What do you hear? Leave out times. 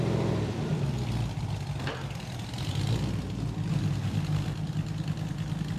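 MGB GT engine running at its twin exhaust pipes, idling with a few brief throttle blips that raise the pitch.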